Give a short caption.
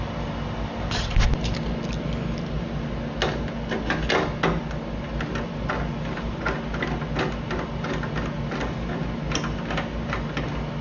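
Small clicks and knocks of the chrome tank console and its bolts being handled and started by hand on a motorcycle fuel tank.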